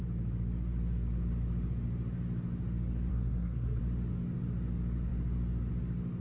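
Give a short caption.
The Ford Tri-Motor 5-AT-B's Pratt & Whitney Wasp nine-cylinder radial engines drone steadily at cruise power, heard from inside the cabin.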